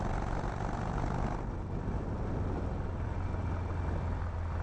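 Harley-Davidson Sportster Forty-Eight's 1200 cc air-cooled V-twin running steadily under way. A rushing noise over the engine drops off about one and a half seconds in.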